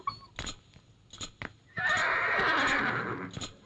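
A loud, rough, animal-like call about two seconds in, lasting about a second and a half and fading out, over a series of scattered sharp knocks.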